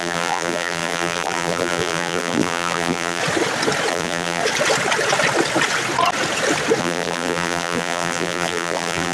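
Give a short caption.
Shallow rocky creek running, with splashing and sloshing as a wooden cutting board is scrubbed and rinsed in the water.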